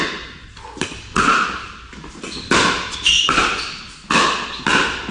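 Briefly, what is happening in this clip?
Hard paddle hitting a plastic pickleball in a rally, with the ball bouncing on the court: sharp hits echoing in a large hall.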